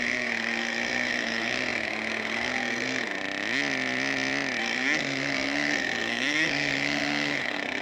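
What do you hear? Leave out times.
Small two-stroke model aeroplane engine being started.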